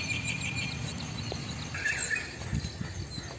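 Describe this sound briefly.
Outdoor ambience with a steady low rumble.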